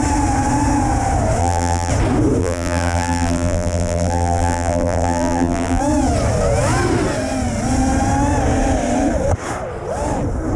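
QAV-R racing quadcopter's brushless motors and propellers whining, pitch swinging up and down constantly with throttle, heard close up from the onboard camera. About nine seconds in there is a sharp click and a brief drop, then the whine climbs steadily again.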